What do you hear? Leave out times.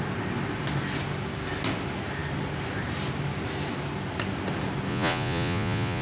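A few light knocks on the countertop as dough is cut into portions and set down.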